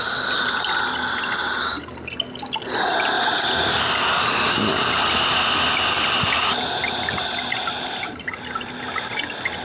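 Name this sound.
water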